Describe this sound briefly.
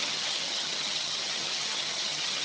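Heavy rain mixed with small hail pellets pelting down in a steady, dense hiss.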